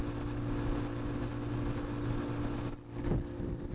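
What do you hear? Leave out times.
The motorized kayak's outboard motor speeds up from a start.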